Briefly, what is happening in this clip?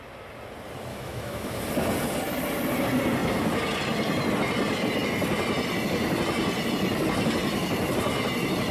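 A container freight train hauled by an EF510 electric locomotive passing at high speed.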